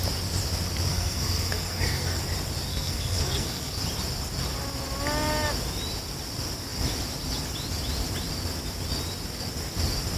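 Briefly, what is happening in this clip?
North American beaver calling.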